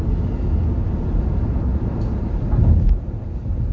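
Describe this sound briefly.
Tyre and road noise heard inside a Nissan Leaf electric car's cabin at highway speed: a steady low rumble with no engine note.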